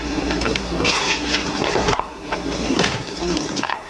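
A spoon stirring and scraping through a thick mix of macaroni, ground beef, tomato sauce and shredded cheddar in a bowl, making irregular clicks and scrapes. A low background hum cuts off about halfway through.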